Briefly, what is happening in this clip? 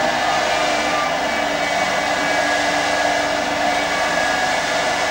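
Handheld power polishing tool running steadily on silver, a constant whirring hiss with a few steady whining tones through it.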